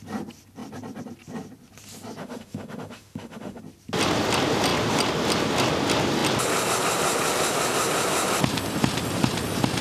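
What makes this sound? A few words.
textile machinery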